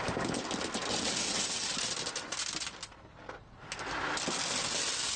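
Wet river pebbles poured from a plastic pot onto a bed of pebbles in a rubber-lined pond, rattling and clattering in two pours with a short pause between.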